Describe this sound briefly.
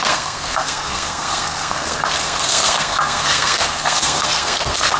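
Cat's Meow battery-powered revolving cat toy running: a low motor hum under a steady rustling scrape as its hidden wand sweeps beneath the nylon cover, with frequent sharp clicks and taps.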